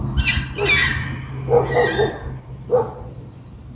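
A few short animal calls: a higher-pitched cluster about half a second in, another cluster at about two seconds, and a single brief call near three seconds.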